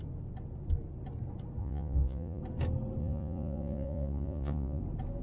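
Car driving along a city street, heard from inside the cabin: a steady low road and engine rumble with a faint steady whine, light ticking throughout, and two dull thumps about half a second in and again a second later.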